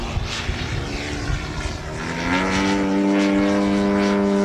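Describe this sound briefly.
Small aerobatic propeller plane's engine and propeller droning overhead.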